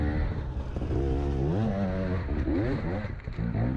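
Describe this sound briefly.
Enduro dirt bike engines revving up and down in repeated surges as they pick their way up a rocky trail climb.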